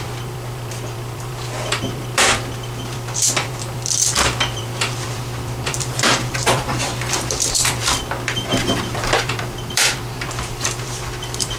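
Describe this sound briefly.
Irregular sharp clicks and snaps of an Acer E5-521 laptop's plastic case being pried apart, its clips letting go one by one, over a steady low hum.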